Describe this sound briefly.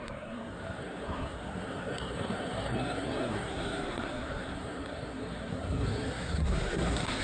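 Whitewater rapids rushing around a kayak, a steady wash of moving water with wind buffeting the microphone.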